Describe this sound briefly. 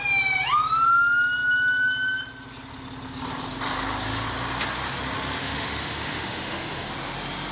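Fire engine siren wailing.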